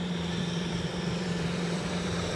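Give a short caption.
Tractor diesel engine running steadily while pulling a rotary tiller through a flooded rice paddy. It grows louder as the tractor comes closer.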